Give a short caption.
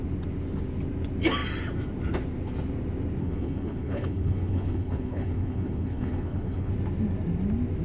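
Steady low rumble of a moving vehicle heard from inside.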